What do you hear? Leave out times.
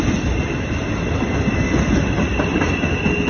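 Intermodal freight train of stacked containers and trailers rolling past, a steady rumble of wheels on rail.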